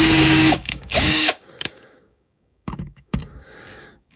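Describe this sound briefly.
An electric drill drills out a rivet on a diecast toy car's baseplate.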